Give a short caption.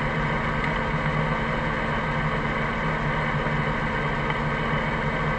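Helicopter running on the ground, engine and rotor making a steady, unchanging hum with several constant tones.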